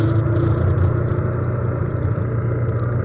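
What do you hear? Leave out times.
Motor vehicle's engine running steadily on the move in the rain.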